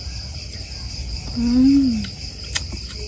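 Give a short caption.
Crickets chirping as a steady high-pitched drone.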